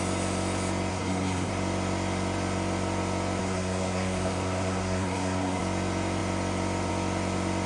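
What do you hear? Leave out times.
Air compressor running steadily with an even motor hum.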